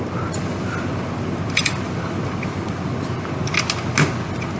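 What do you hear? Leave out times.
Plastic Lego bricks clicking and rattling as a built model is handled, in scattered small clicks.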